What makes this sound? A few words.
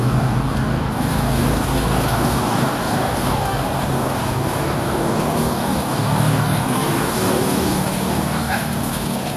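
pouring water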